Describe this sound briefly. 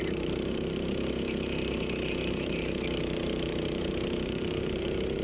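Go-kart engine running hard at speed, heard from on board the kart.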